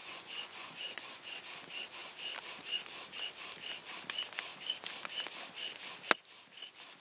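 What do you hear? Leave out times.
Bow drill in use: a balsam fir spindle spun by the bow in a balsam fir hearth board, in a steady back-and-forth rhythm of rubbing strokes with a high squeak on each one. The hearth is smoking as the friction builds an ember.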